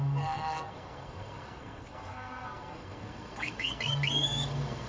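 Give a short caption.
Trucks' air horns sounding.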